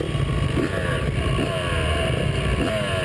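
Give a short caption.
Yamaha YZ125 two-stroke single-cylinder engine heard close up while the motocross bike is ridden.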